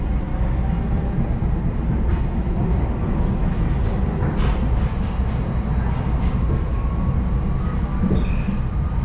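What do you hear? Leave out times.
MARTA rapid-transit train heard from inside the car: a steady low rumble of wheels on rail, with the motors' whine rising slowly in pitch as the train gathers speed out of the station.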